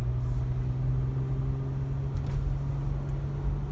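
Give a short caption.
Engine and road noise heard inside the cabin of a moving vehicle: a steady low engine hum over tyre rumble.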